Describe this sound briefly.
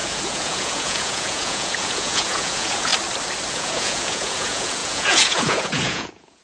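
Rushing river water: a steady hiss of fast rapids.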